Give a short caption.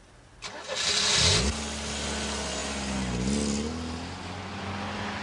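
A car door slammed shut, the loudest sound.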